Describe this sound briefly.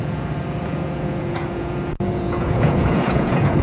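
Heavy scrap-yard machinery running steadily: the hydraulic power unit of a scrap-metal baling press hums with a steady whine.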